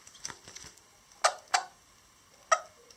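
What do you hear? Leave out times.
Lavender Old English Game bantam hen clucking in short, separate clucks.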